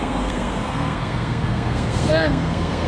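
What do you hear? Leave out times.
Street traffic: vehicle engines running and passing.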